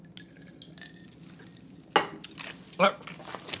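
A man's voice: two short untranscribed utterances about two and three seconds in, after two quiet seconds.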